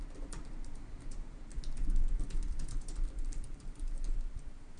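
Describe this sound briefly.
Typing on a computer keyboard: a quick, irregular run of keystroke clicks over a steady low hum.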